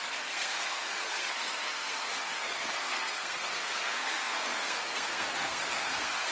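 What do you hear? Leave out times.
Steady heavy rain: a dense, even hiss with no single drops standing out.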